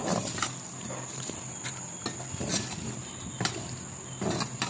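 A spatula stirring sauce-coated devilled dates in a metal pan, with irregular scrapes and clicks against the pan.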